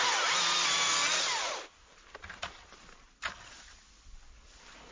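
Husqvarna 542i XP battery chainsaw run in one short burst of under two seconds, then released so the motor and chain wind down. Two sharp snaps follow.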